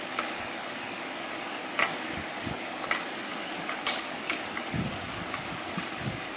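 Paper and thin card being handled and folded on a wooden table: scattered short crackles, creases and light taps over a steady background hiss.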